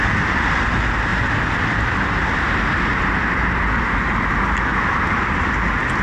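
Steady harbour ambience: an even rushing noise with a low rumble underneath and no distinct events.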